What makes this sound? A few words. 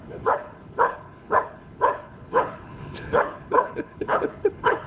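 dog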